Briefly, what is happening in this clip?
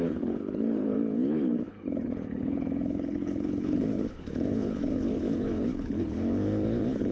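Dirt bike engine running hard over rough ground, its revs constantly rising and falling, with brief chops off the throttle.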